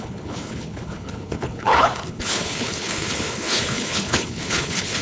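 Rustling and handling of a fabric travel bag and its contents as items are pulled out of it, with a short louder rustle about one and a half seconds in and small clicks and crinkles after.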